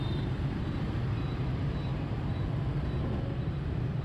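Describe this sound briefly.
Steady street traffic, mostly motorbikes and scooters running past, with a continuous low rumble.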